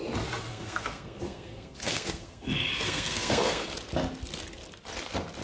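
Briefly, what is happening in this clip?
Clear plastic bags packed with rice and milk boxes rustling and crinkling as they are handled, with a few soft knocks.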